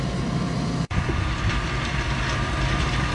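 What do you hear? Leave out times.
Fendt 728 Vario tractor's diesel engine running steadily under load while ploughing.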